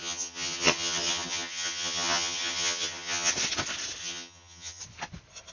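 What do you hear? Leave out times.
Cloth towel rubbing and wiping over a brass clock case.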